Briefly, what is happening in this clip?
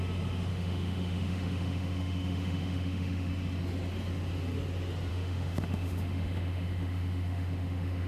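Steady low hum of indoor room tone.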